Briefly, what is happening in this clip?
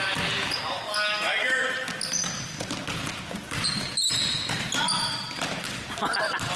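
A basketball bouncing on a hardwood gym floor during play, under continuous shouting and talking from players and spectators, echoing in a large gym.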